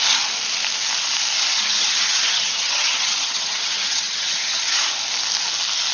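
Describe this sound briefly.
Chili spice paste frying in oil in a wok: a steady sizzling hiss as the paste is stirred and spread with a spatula.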